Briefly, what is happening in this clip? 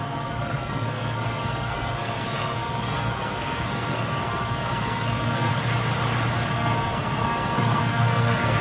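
EMD GT26CW-2 diesel-electric locomotive, with its 16-cylinder two-stroke EMD 645 engine, running steadily under load as it approaches, growing louder.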